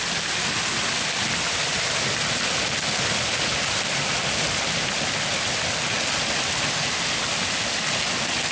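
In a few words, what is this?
water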